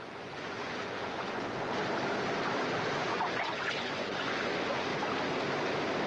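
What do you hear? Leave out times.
Open-sea waves and wind around a small rowing boat, with water splashing as the oars work.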